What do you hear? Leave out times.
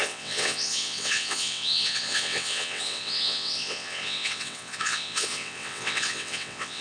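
Small birds singing in repeated chirping phrases.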